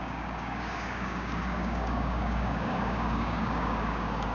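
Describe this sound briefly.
A road vehicle passing by.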